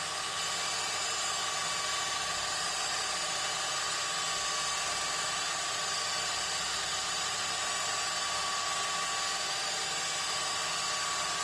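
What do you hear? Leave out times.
Milling machine spindle running steadily with a multi-tone whine as a small tungsten drill bit bores into a broken M4 steel bolt in a cast throttle body.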